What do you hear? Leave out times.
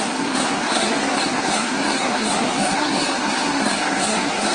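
Outdoor garden ambience.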